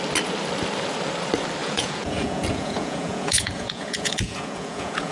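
A few light knife taps as chopped garlic is scraped off a plastic cutting board into a pan. About three and a half seconds in, a quick run of sharp clicks and a snap as the tab of an aluminium beer can is pulled open.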